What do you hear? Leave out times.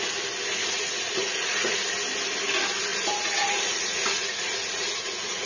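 Potato cubes, peanuts and tomato sizzling in hot oil in a pressure cooker.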